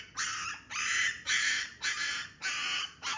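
Schnoodle puppy crying in distress at being handled: a rapid run of shrill, harsh cries, about two a second, turning to clearer whining yelps that fall in pitch near the end.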